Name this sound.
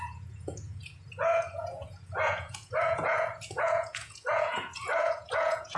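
dog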